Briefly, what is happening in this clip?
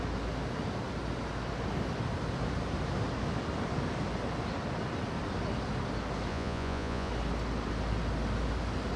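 Steady wind-and-rain noise with an uneven low rumble of wind buffeting the microphone.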